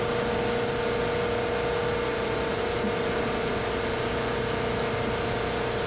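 Steady electrical hum with a constant hiss underneath, the background noise of an old analog home-video recording.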